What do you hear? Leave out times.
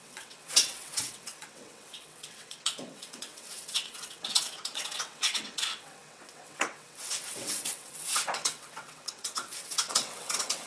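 Irregular metallic clicks and clinks of a ratchet wrench and small steel bolts and springs being worked off a transmission valve body and set down on the bench.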